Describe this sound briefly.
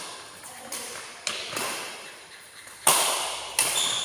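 Badminton rally.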